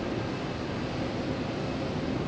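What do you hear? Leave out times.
The Pratt & Whitney PW1127G geared turbofan engines of an Airbus A320-271N on final approach make a steady, even rumble with a faint steady hum in it.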